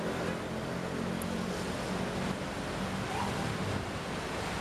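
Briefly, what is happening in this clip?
A KRL Commuter Line JR 205 series electric train running past close by.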